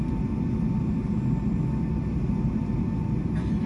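Cabin noise of a Boeing 757-200 taxiing, its Pratt & Whitney PW2037 engines at taxi power: a steady low rumble with a faint steady whine over it.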